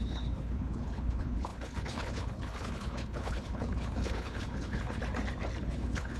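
Liquid sloshing and splashing inside a shaker bottle shaken hard and fast, mixing a powdered supplement drink, with rapid irregular knocks of liquid against the bottle.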